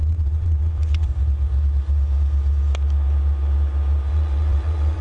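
Deep, steady rumble of metal ceiling wires picked up by piezo contact microphones and amplified, with two sharp clicks, one about half a second in and one about two and a half seconds in.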